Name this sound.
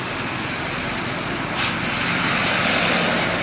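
road traffic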